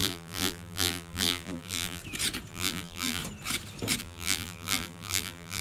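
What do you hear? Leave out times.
Fresh coconut flesh being scraped out of a half shell with a hand-held serrated metal coconut scraper.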